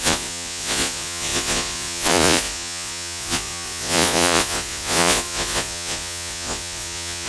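Steady static hiss from an analog FPV video receiver's audio channel, with a faint low hum. It is broken by irregular crackles and two louder stretches of rushing static, about two and a half and four and a half seconds in.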